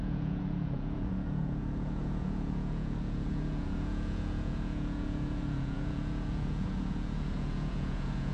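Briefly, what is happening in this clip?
Kawasaki KRX side-by-side's parallel-twin engine running steadily under way on a dirt trail, heard from inside the open cab, holding an even pitch and level with no revving.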